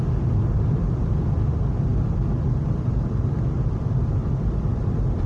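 Steady low road and engine noise inside the cabin of a moving car.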